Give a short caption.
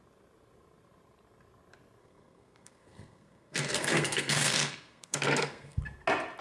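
Polished tumbled stones clicking and clattering against one another as hands sift through a pile of them, in two spells with a quiet pause between.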